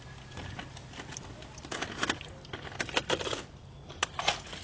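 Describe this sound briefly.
Clicks, knocks and rustling of a corrugated pool hose and its clamp being worked loose from a sand filter's multiport valve.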